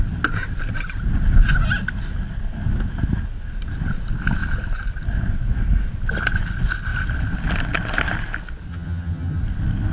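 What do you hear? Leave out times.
Wind buffeting an action camera's microphone and water sloshing against a fishing kayak, with louder gusts and splashes coming and going while a snapper is played to the boat.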